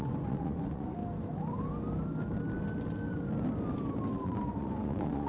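Police car siren on a slow wail: falling in pitch, sweeping back up about one and a half seconds in, then falling again. Underneath is a heavy, steady low rumble of road and engine noise at highway speed.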